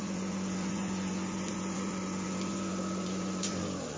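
Car engine idling steadily with a faint whine above it, then shut off near the end, its hum falling in pitch as it winds down and stops.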